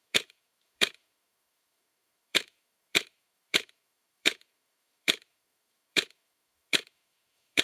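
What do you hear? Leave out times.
Airsoft rifle firing single shots.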